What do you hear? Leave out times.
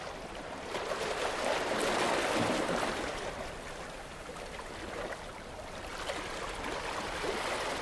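Small ocean waves washing in.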